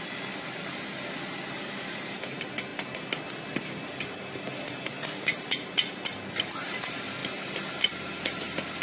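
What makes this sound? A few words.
hammer tapping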